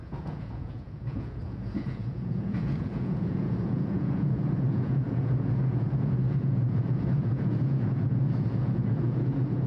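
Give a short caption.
Electric local train running on the line, heard from inside the carriage.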